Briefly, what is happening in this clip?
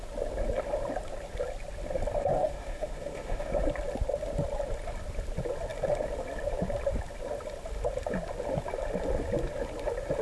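Underwater sound heard through a submerged camera in shallow water.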